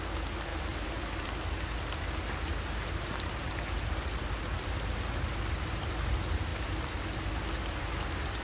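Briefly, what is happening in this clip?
Steady rain falling on foliage and leaf litter: an even hiss with scattered faint drop ticks.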